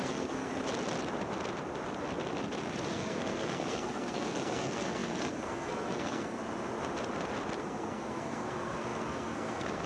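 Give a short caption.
Snowmobile engine running under way, with wind noise on the microphone.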